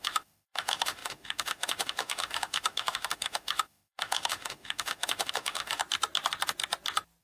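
Computer keyboard typing: a rapid run of key clicks, broken by three short pauses.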